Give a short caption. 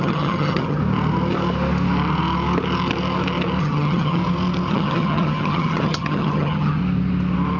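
Drift cars running on a short track: engines revving up and falling back again and again, with tyres skidding.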